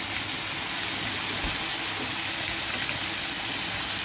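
Taro stolons, onion and green chillies frying in oil in a kadai, with a steady sizzle.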